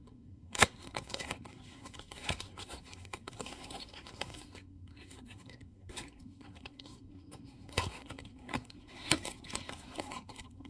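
Small paperboard cosmetics carton being opened and handled: rustling and scraping of the cardboard as the end flap is pulled open, with scattered clicks and taps, the sharpest about half a second in.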